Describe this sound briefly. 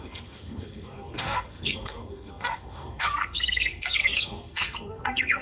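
Budgerigar chattering and warbling.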